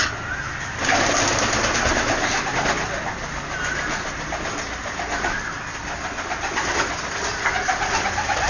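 Homing pigeons bathing in a shallow basin of water, splashing and flapping their wings, with pigeons cooing now and then.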